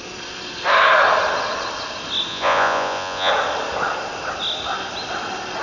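Roe deer buck giving its alarm bark: a loud bark about a second in, two more over the next two and a half seconds, then a run of fainter ones as it bolts.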